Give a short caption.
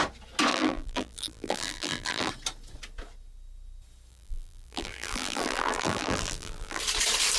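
Kitchen clatter of dishes and food containers being handled.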